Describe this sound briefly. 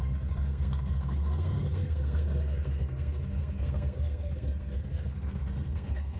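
464-cubic-inch naturally aspirated big-block Buick V8 with Stage 2 heads, running at a loud, steady idle with a deep low rumble.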